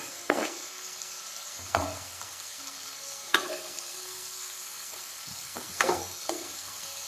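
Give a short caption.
Steel spoon scraping and knocking against a steel kadai in irregular strokes while onion and tomato are stirred into hot oil, over a steady sizzle of frying.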